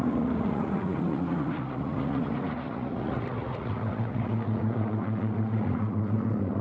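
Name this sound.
propeller aircraft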